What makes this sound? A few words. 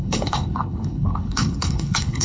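crab shell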